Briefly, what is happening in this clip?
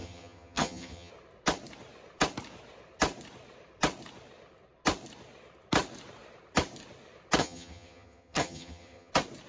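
Rifle shots from a rifle fed from a drum magazine.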